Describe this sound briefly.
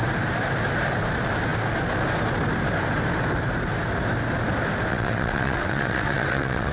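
Steady rumble of a car ferry's engines and deck machinery heard on the open deck.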